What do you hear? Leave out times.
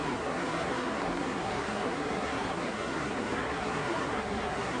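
A car ferry's machinery running heard on deck: a steady, even drone with a low hum that does not change.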